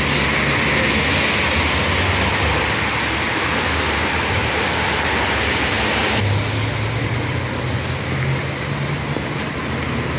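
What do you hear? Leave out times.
Road traffic on a city street: car engines and tyres making a steady wash of noise, with vehicles swelling louder now and then as they pass.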